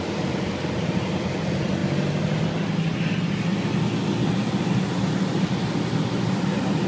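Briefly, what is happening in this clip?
Light aircraft's piston engine and propeller heard from inside the cabin, droning steadily in flight.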